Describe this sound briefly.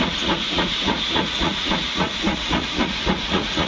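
Steam locomotive working hard as it hauls a passenger train past.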